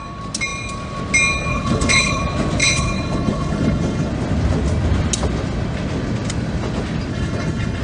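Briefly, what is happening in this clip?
Diesel locomotive horn blowing the grade-crossing signal, long, long, short, long, over the low rumble of the engine and a ringing crossing bell. After the last blast the locomotive passes and the tank cars roll by with a steady rumble and wheel clicks.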